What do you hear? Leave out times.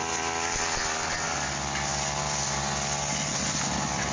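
Backpack brush cutter engine running at high speed as the blade slashes through weeds and ferns. Its pitch wavers up and down continually, with frequent sharp ticks from the blade striking the undergrowth.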